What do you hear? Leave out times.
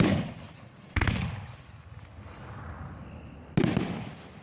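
A 9-shot, 3-inch, 500-gram consumer fireworks cake firing.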